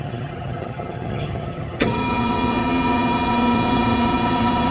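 A 480-volt belt-drive blower motor in a rooftop package unit, switched on, gives a loud steady electrical hum that starts abruptly a little under two seconds in and cuts off about four seconds later. The tech takes it for a weak motor; a failing blower relay passes only 309 V instead of 480 V on one leg.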